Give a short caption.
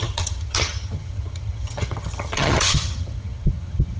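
Paper gift bag and tissue paper rustling as they are handled and opened.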